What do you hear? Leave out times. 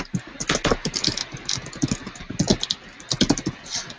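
Typing on a computer keyboard: two runs of rapid keystrokes with a few single key or mouse clicks scattered between them.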